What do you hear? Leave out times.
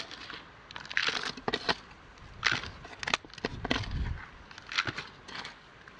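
Rocks and gravel being moved and dug through.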